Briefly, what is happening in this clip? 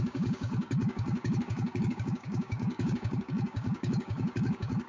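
Kohler engine of a Craftsman riding mower running at a very low idle, each firing pulse distinct and loping.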